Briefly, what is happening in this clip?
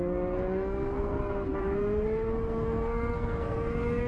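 Onboard sound of a Yamaha FZ-09's three-cylinder engine at steady cruising revs under wind rush on the helmet microphone.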